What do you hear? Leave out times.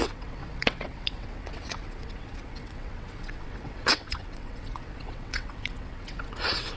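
Close-miked eating of roasted beef marrow bones: chewing and biting, with many sharp clicks scattered throughout and a few longer noisy stretches.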